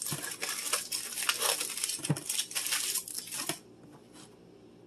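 Aluminium foil crinkling as it is unwrapped from a half onion, stopping a little under four seconds in.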